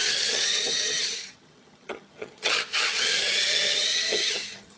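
Cordless electric screwdriver unscrewing screws from a plastic speaker housing: its motor whine stops about one and a half seconds in, then after a few light clicks it runs again for about two seconds, the pitch rising as it starts and falling as it stops.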